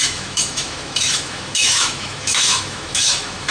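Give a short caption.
Metal spatula scraping and tossing vegetables in a wok during a stir-fry.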